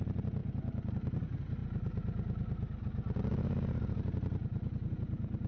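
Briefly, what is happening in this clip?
Triumph Bobber's parallel-twin engine, heard from the rider's seat, running through low revs in city traffic.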